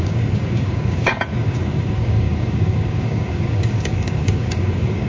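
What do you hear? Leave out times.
Steady hum of a kitchen fan running, loud enough to be called way too overwhelming.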